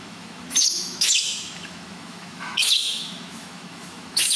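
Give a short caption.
Newborn baby monkey crying: four short, loud, high-pitched cries, each falling in pitch.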